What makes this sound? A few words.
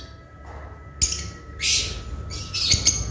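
lovebird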